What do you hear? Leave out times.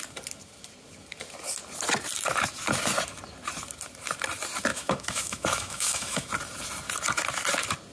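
Photocards in clear plastic sleeves being handled: scattered light clicks and taps of plastic.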